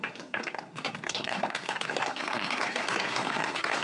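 Crowd applauding. Scattered hand-clapping swells into fuller, steady applause about a second in.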